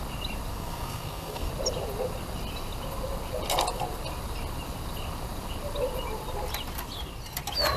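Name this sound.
songbird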